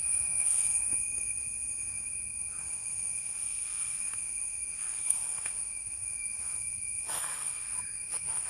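Insects calling in a steady, high-pitched drone, with a few footsteps on gravelly ground near the end.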